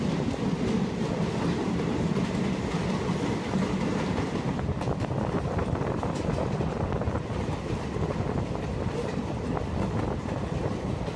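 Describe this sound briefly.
Express passenger train running at speed through a tunnel, heard from aboard: a steady, loud running noise of wheels on rails, carried on without a break.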